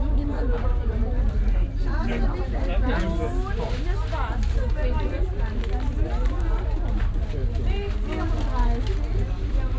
refrath, steinbreche, markplatz, wochenmarkt
wochenmarkt, refrath, gang zwischen ständen, mittags
soundmap nrw - social ambiences - topograpgic field recordings